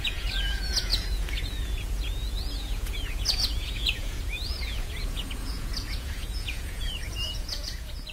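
Small birds chirping and calling in quick rising and falling whistles, over a low steady rumble; the sound fades out near the end.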